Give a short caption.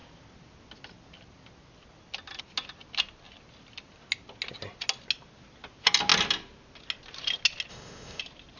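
Scattered clicks and light clatters of plastic clips and small metal parts being pried loose and handled around an engine's throttle-cable bracket.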